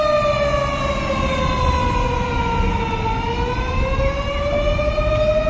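Fire engine's mechanical siren wailing, its pitch sinking slowly for about three and a half seconds and then winding back up, with a low rumble underneath.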